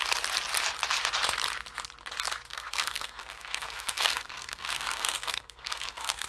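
Small plastic bags of diamond-painting drills crinkling as they are leafed through one after another: a continuous, irregular crackle of thin plastic.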